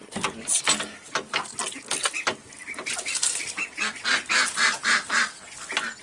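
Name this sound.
duck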